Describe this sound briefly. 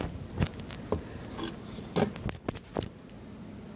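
Handling noise of a phone camera being moved and set against a table.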